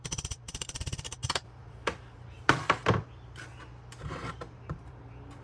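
Small claw hammer tapping quickly on a steel punch, driving a stuck pin out of an old motorcycle rear brake caliper: a rapid run of light metallic taps, about nine a second, for roughly a second and a half. A few louder knocks follow about two and a half seconds in, then faint handling of the caliper.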